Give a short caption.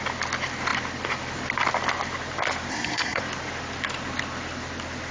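Steady low drone of a diesel Suburban heard from inside the cab at slow trail speed.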